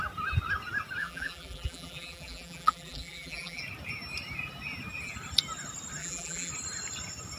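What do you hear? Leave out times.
Birds calling faintly: repeated runs of quick chirping notes.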